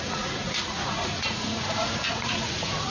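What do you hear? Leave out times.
Sliced onion, carrot and cabbage sizzling in a frying pan as they are stir-fried.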